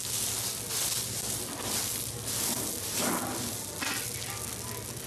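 Bread buns sizzling and crackling as they are pressed onto a hot flat griddle, over a steady low hum, with one brief louder noise about three seconds in.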